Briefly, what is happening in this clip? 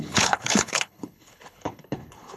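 Plastic wiring clips and connectors clicking and rattling as a wiring loom is pulled free by hand.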